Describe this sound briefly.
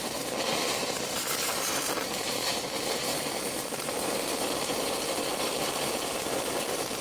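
Stick-welding arc of an E6010 electrode running the root bead on steel pipe, a steady, unbroken arc noise.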